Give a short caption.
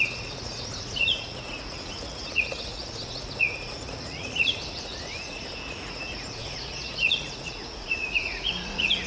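Forest bird ambience.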